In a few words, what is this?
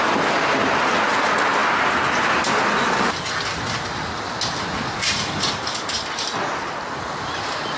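ambient noise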